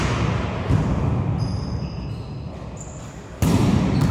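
Volleyball hit hard in a large gymnasium: a serve right at the start, another hit about a second later and a third loud hit about three and a half seconds in, each ringing on in the hall's echo. Short high squeaks of sneakers on the court floor come in between.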